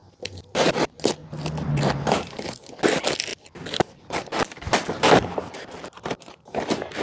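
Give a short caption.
A long cardboard shipping box being cut and torn open by hand, with a knife, in an irregular run of tearing and crinkling noises broken by sharp clicks and scrapes.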